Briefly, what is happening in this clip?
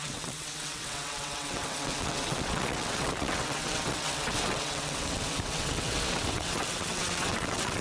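Multirotor camera drone's motors and propellers humming steadily at an even pitch, heard from its onboard camera.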